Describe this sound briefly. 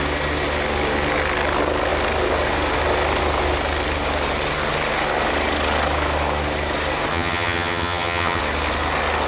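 BK117 C-2 helicopter running with its rotor turning: a steady high turbine whine from its twin turboshaft engines over the low beat of the main rotor.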